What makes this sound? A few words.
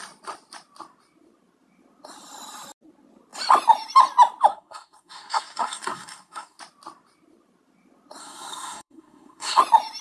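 snoring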